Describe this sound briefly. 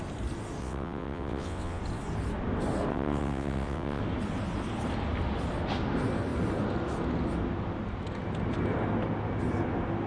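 Aerosol spray-paint can hissing in short bursts as tags are painted, over a steady low background rumble.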